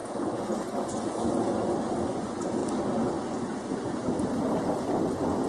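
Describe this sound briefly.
Steady rain.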